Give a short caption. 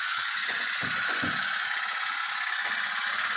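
Toy pop-pop tug boat's flame-heated steam engine running, a steady fast rattling buzz that keeps up without a break.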